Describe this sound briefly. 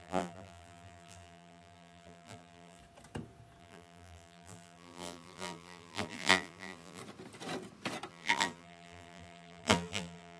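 Scattered clicks, knocks and scrapes of hand tools and loose parts on a rusted steel computer case as it is taken apart.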